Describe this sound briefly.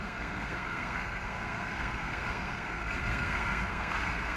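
Steady wind and road noise of a vehicle driving along a paved road.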